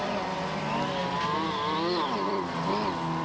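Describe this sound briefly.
Radio-controlled model speedboat engine buzzing.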